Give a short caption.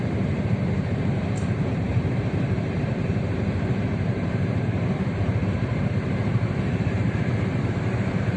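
Car cabin noise while cruising on a highway: a steady, unchanging rumble of tyres on the road and engine.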